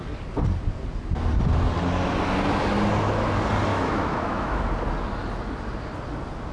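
A car driving past on the street, its engine and tyre noise swelling about one and a half seconds in and slowly fading. A short knock comes just before, about half a second in.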